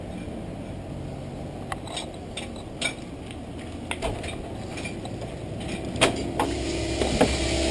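Scattered clicks and knocks of a handheld camera being carried, over a low rumble that slowly grows louder toward the end.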